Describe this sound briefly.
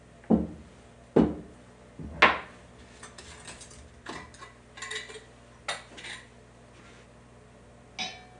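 Kitchen cooking sounds: pots, dishes and utensils knocking and clinking now and then.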